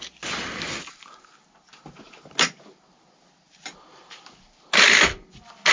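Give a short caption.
A power tool's motor run in several short bursts.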